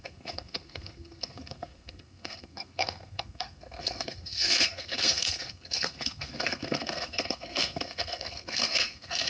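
Cardboard blind box being opened by hand and the foil bag inside pulled out: irregular scraping, clicking and crinkling, louder from about halfway through.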